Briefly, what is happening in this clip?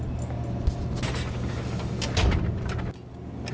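Clicks and metal knocks from handling a snack vending machine's bill validator and pulling out its cash box, over a steady low hum.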